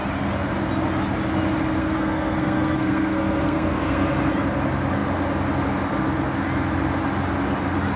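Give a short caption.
Open-air soccer match sound through a camcorder microphone: a steady low hum and noise, with distant shouts from players and spectators.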